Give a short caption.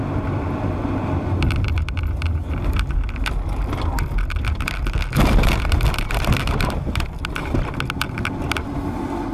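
Car driving, heard from inside.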